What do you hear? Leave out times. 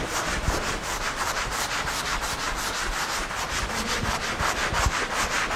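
Chalkboard duster rubbing chalk writing off a blackboard in quick, repeated back-and-forth strokes.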